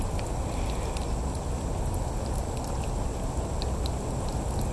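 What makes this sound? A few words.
cat drinking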